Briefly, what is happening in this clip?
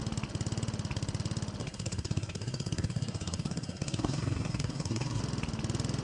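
Mountfield 474 SP petrol lawnmower engine being pull-started.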